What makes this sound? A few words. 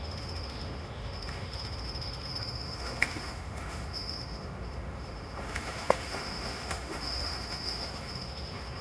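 insect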